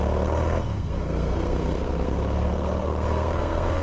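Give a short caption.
Royal Enfield 650 parallel-twin engine through an open, barrel-type aftermarket exhaust, heard while riding. It runs at low revs.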